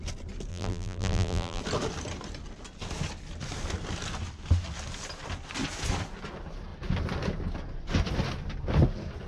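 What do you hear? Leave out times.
Hands rummaging through dumpster trash: plastic wrap, paper and cardboard rustling, crinkling and clattering as they are pushed aside and lifted.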